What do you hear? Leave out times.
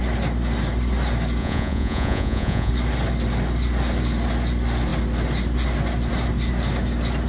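A tractor engine running steadily under load, driving a New Holland small square baler that picks up a windrow of hay, with the baler's mechanism clacking rhythmically. This is the baler making its first bale.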